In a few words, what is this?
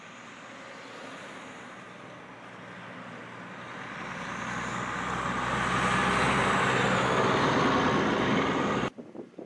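traffic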